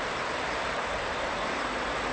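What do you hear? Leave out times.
Steady rushing of wind and river water, with a faint steady high insect trill.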